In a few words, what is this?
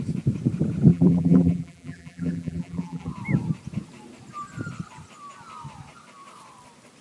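dog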